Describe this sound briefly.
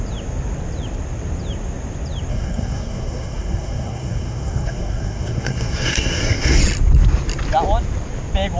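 Wind rumbling on a small action-camera microphone.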